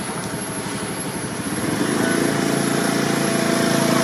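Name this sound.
engine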